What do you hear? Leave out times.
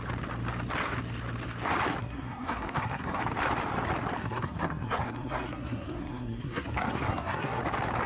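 Fishing boat's engine running steadily under way, with wind buffeting the microphone and water rushing along the hull, and scattered light knocks.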